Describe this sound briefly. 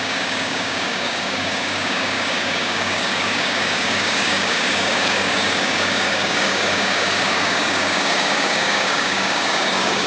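Class 150 Sprinter diesel multiple unit moving off and passing close by.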